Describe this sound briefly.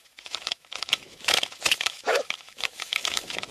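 Handling noise from an action camera strapped to a running dog: rapid, irregular knocking, rattling and scraping as the camera jolts against the dog's body.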